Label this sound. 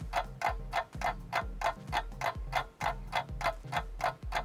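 clock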